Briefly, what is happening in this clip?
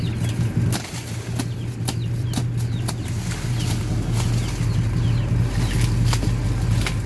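Machete chops and cracks on sugarcane stalks at irregular intervals, mixed with the rustle of dry cane leaves, over a steady low hum.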